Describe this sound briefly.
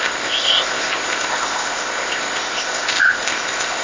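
African wild dogs twittering at a kill: faint, high, bird-like chirps come again and again.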